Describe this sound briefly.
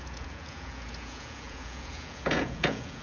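Beaten egg sizzling in hot oil in a square tamagoyaki pan.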